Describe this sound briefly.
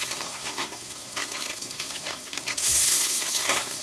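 Plastic bag and food packet crinkling and rustling as they are torn open with the teeth and handled.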